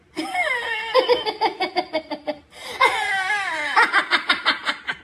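A person laughing in two bouts of quick, high-pitched pulses, the second starting about three seconds in.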